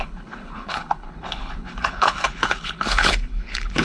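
Small cardboard box holding a wheel bearing being opened and handled: rustling and crinkling with scattered light clicks and taps, busier in the second half.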